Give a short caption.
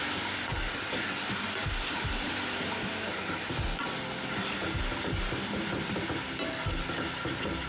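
Crushed shallots sizzling in hot oil in a kadai, while a steel spoon scrapes and knocks against the pan as it stirs them.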